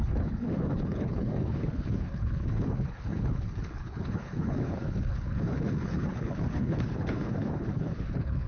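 Wind buffeting an action camera's microphone while riding a Sur-Ron electric dirt bike along a trail: a continuous, uneven rumble that swells and dips.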